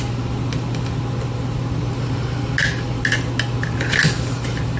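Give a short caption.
Small, sharp clicks and light scrapes of hands working the dial wires and terminal hardware on a Northern Electric 500 telephone's network block.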